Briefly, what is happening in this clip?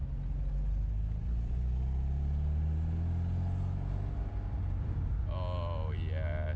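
Alfa Romeo Alfetta engine heard from inside the cabin while driving.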